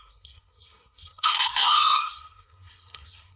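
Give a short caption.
Green junglefowl rooster crowing.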